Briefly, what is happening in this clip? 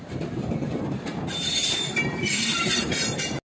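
Diesel-hauled passenger train rolling past, its wheels rumbling over the rails.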